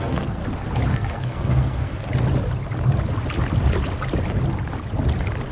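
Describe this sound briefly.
Wind buffeting the microphone in a steady, uneven low rumble, with water rushing and splashing against the hull of a fishing kayak moving through choppy sea.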